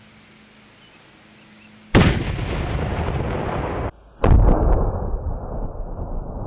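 Homemade black-powder salute cannon, loaded with about 1500 grains of Pyrodex, going off: a sudden loud blast about two seconds in with a long rolling rumble after it. A second blast follows about four and a half seconds in.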